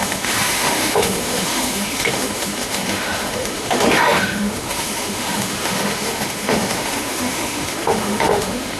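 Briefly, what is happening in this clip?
Egg frying in oil in a nonstick pan, sizzling steadily, while a metal spatula scrapes and knocks against the pan several times.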